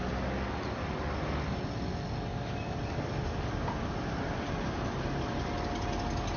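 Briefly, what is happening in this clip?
Street ambience.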